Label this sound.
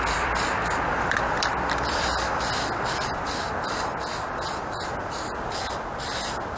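spray can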